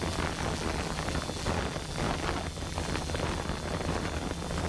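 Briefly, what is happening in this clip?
Multirotor drone's electric motors and propellers humming steadily, with a faint high whine on top, while wind buffets the microphone.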